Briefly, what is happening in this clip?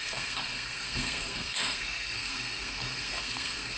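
Scissors cutting plastic canvas mesh, and the cut plastic pieces being handled.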